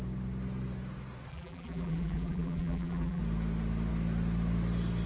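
Heavy truck's diesel engine droning steadily, heard inside the cab while driving. About one and a half seconds in it dips briefly and comes back at a slightly different pitch.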